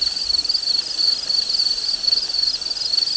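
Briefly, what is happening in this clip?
Insect chorus trilling in a fast, even pulse, with a higher insect hiss that comes and goes.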